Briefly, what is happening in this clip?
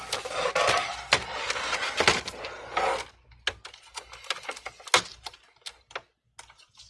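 Metal pry tool working around the edge of an all-in-one PC's LCD panel to free it from its frame: many sharp clicks and snaps, with stretches of scraping and rubbing in between.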